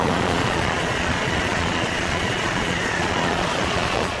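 Amtrak Acela Express high-speed electric trainset passing at speed: a loud, steady rush of wheels and air that starts to fade about four seconds in as the train moves off.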